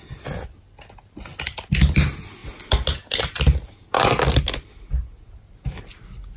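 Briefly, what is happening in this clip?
Large plastic Lego bricks knocking and clicking as they are handled and pressed onto a baseplate: a few separate knocks.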